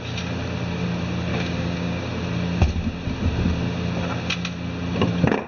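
A steady machine hum that cuts off suddenly near the end, with a few light metal clinks as chainsaw engine parts are handled.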